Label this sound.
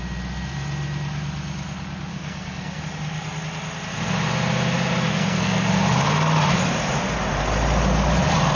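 car engine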